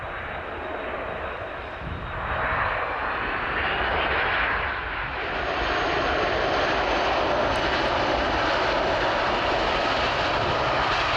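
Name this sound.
jet airliner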